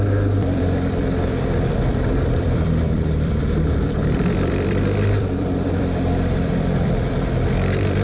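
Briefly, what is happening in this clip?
Chinese 150 cc ATV's single-cylinder four-stroke engine running under way, its pitch climbing and falling as the throttle opens and closes.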